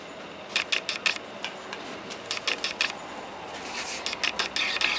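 Thin clear plastic CPU clamshell packaging being handled, giving three clusters of light clicks and crackles.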